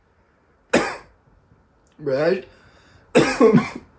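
A man coughing: one sharp cough about a second in, a short voiced throat sound, then a louder run of several coughs near the end.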